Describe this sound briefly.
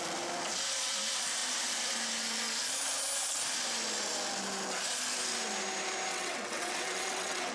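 Handheld immersion blender running in an aluminium saucepan, puréeing cooked pumpkin and potato into a thick cream.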